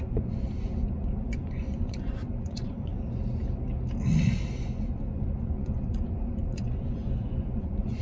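A man eating ice cream with a plastic spoon: faint mouth and spoon clicks, a short hum through the nose about halfway, and a nasal exhale near the end, over a steady low hum inside a vehicle's cabin.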